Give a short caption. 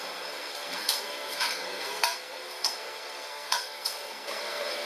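Metal tools and engine parts clinking under the hood of a Ford Bronco as the engine is worked on by hand.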